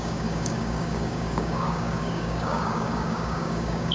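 A steady low room hum under the faint breathing of a man smoking a blunt: a soft draw, then a longer, gentle exhale near the middle.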